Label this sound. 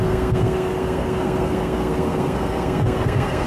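background noise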